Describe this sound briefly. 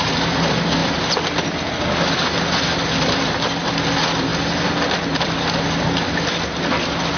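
SSI PRI-MAX PR4400 twin-shaft industrial shredder tearing apart dishwashers: a continuous loud crunching and cracking of sheet metal and plastic being ripped between the cutter shafts, over a steady drive hum.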